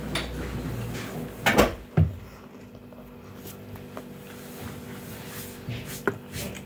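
Mouth sounds of chewing a toasted sandwich, broken by a few knocks and thumps. The loudest two come close together about one and a half seconds in, and a few small clicks come near the end.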